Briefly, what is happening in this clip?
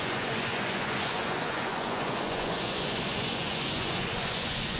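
An AMX attack jet's Rolls-Royce Spey turbofan running as the jet taxis.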